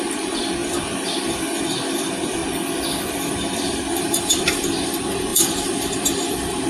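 Steady electric hum of a MIG welding setup standing idle with no arc struck, with a few light metallic clicks near the end. The sharpest click comes almost five and a half seconds in.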